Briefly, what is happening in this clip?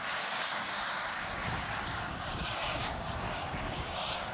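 Jet engines of a giant-scale radio-controlled model English Electric Lightning running at high power on its takeoff roll.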